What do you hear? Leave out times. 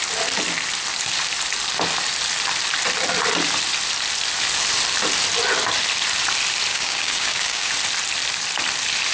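River fish steaks sizzling as they shallow-fry in oil in a non-stick pan. A spatula scrapes and taps against the pan now and then as the pieces are turned.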